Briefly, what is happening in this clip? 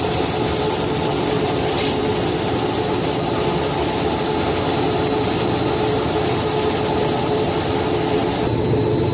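Plastic-film slitter-rewinder running at speed: a steady mechanical hum with a faint whine over an even hiss. The tone shifts abruptly a few times.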